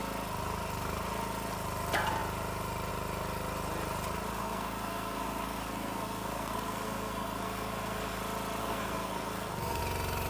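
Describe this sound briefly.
Timberwolf TW-5 log splitter's gas engine running steadily, with a few sharp knocks from the wood now and then.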